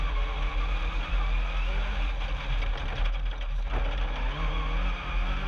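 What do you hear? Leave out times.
Engine of an Alumicraft single-seat Class 10 off-road race buggy heard on board under racing load, its revs rising and falling as it accelerates and backs off.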